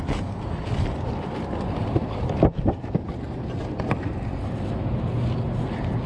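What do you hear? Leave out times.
A steady low rumble, with knocks and rustles of a cardboard donut box as its lid is folded shut.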